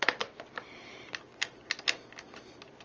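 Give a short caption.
A large telephoto lens being mounted onto a gimbal tripod head: irregular sharp clicks and knocks as the lens plate is set into the clamp and tightened.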